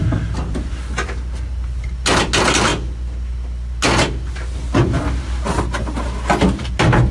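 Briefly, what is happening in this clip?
Irregular knocks, clicks and clatter of hand tools and metal parts being handled while working on a drag race car, over a steady low hum.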